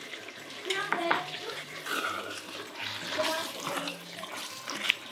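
A wooden spatula stirring a thick pot of chili with kidney beans and tomato, making uneven wet sloshing stirring sounds.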